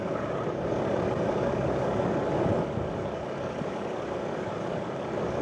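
Steady road and engine noise of a car driving along a highway, heard from inside the cabin.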